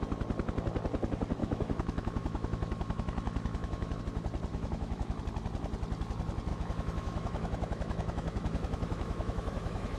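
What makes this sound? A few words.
helicopter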